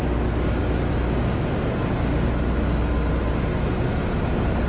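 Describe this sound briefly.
Oil tanker's engine-room machinery running: a steady, even machine noise with a deep hum underneath and a few faint steady tones.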